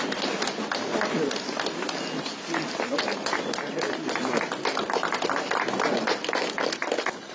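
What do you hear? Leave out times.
A small group clapping, the separate hand claps distinct, over chatter from the crowd.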